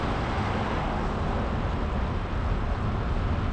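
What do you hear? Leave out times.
Steady wind and road noise from a bicycle riding along a city street, rumbling heavily in the low end on the camera's microphone.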